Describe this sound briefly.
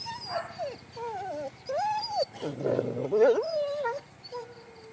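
Dog whining and whimpering in a string of high, wavering cries.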